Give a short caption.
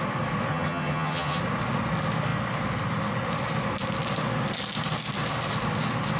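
Close handling noise.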